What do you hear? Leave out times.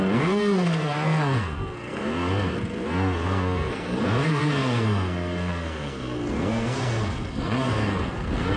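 Two-stroke dirt bike engine revved in short repeated bursts.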